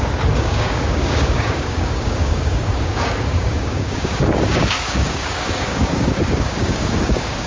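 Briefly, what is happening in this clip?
Hurricane wind blowing hard on the microphone in gusts.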